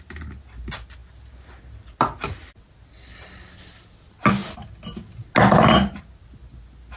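Hand tools and a metal plate being handled and set down on a wooden workbench: a few separate knocks, then a louder, ringing clatter near the end as a screwdriver is laid down and the plate is moved.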